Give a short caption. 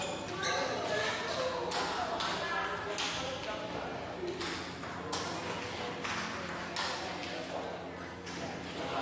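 Table tennis rally.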